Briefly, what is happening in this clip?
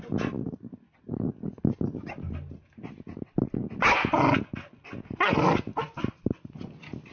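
Dog barking and growling in several loud bursts, with scattered clicks and rustles in between.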